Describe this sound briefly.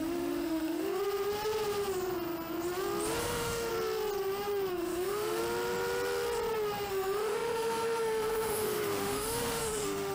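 A racing quadcopter's four 2204 2300 kV brushless motors whining, heard from the camera on the quad, the pitch rising and falling as the throttle changes.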